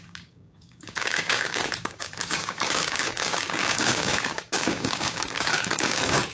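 Clear plastic packaging bag crinkling as hands handle it. The crinkling starts about half a second in and keeps on, irregular, until just before the end.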